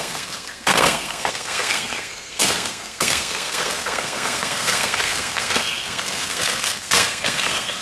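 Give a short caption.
A blade chopping at green bamboo-like stems, with leafy branches rustling and swishing as a long cut pole is pulled through the undergrowth. Sharp knocks come scattered throughout.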